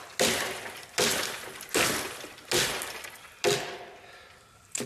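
Wood being chopped: five hard, evenly spaced blows about three quarters of a second apart, each with a short decaying ring, then a lighter knock near the end.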